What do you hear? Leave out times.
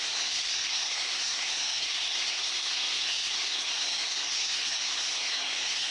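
Kitfort KT-575 upright wet-cleaning vacuum running steadily with its steam on as it is pushed over a rug. Something rattles inside it, which the owner takes for debris it has picked up.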